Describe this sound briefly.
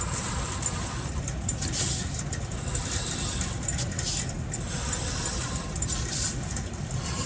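A pencil faintly scratching lines on paper, a few short strokes, over a steady low room hum.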